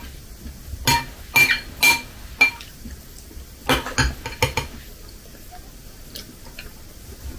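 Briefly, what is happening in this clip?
Metal spoon clinking against a glass bowl of cereal and milk.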